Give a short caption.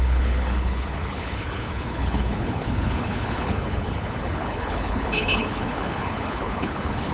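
City street traffic: steady road noise from passing cars and trucks, with a low rumble that swells a few times as vehicles go by.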